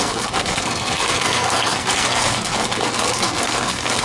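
Canon PIXMA MG5420 inkjet printer running its initial ink-charging cycle: a steady, dense mechanical rattle with a low hum underneath.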